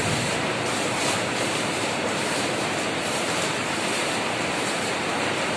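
Electric arc welding on a steel stair frame: the arc makes a steady hiss with no break.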